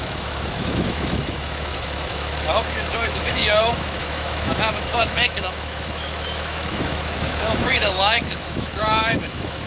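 Vintage Ford N-series tractor's four-cylinder engine running at a steady low speed, a constant low drone, with a few brief high voice-like calls over it.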